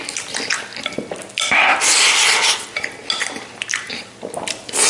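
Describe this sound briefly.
Close-up eating sounds: wooden chopsticks clicking and scraping against a ceramic bowl of fried rice, with chewing between the clicks and a few longer noisy mouthfuls.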